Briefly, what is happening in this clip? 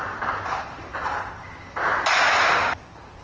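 Table tennis ball clicking off paddles and table in a rally, echoing in a large tiled hall.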